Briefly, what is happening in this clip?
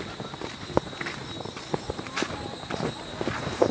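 Footsteps on a dirt hillside path.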